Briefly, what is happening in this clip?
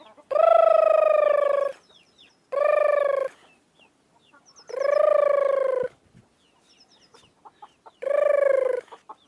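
Chickens calling.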